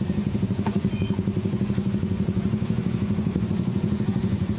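A small engine idling steadily with a fast, even pulse of about a dozen beats a second. A light metallic clink sounds about a second in.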